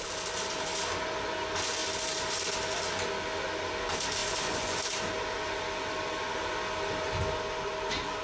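A steady mechanical hum holding a couple of steady tones, with two stretches of hissing noise about one and a half and four seconds in.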